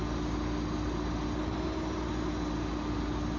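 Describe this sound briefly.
Diesel engine of a Mack Granite Bagster garbage truck running steadily while the truck's crane works. The engine gives a constant hum with a tone that wavers slightly in pitch.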